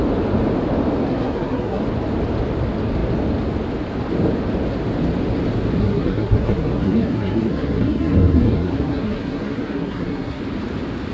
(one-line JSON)
{"title": "Oberkassel, Düsseldorf, Deutschland - Düsseldorf, under rhine bridge, April hailstorm", "date": "2012-04-19 10:16:00", "description": "Standing under a part of a rhine bridge at an april early afternoon. The sound of a hailstorm and some passing by cars in the distance.\nsoundmap nrw - topographic field recordings and social ambiences", "latitude": "51.23", "longitude": "6.76", "altitude": "31", "timezone": "Europe/Berlin"}